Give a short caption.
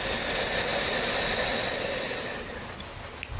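Slow, deep breathing by a person in a guided yoga breathing exercise.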